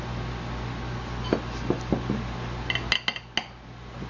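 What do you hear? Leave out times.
Glass jar being picked up and handled, with a series of scattered clinks and knocks of glass and lid against each other and the table. A steady low hum runs underneath.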